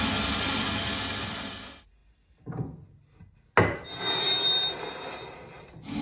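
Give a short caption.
Bandsaw running and ripping a yew log: a steady rasping saw noise with a thin whine that comes and goes.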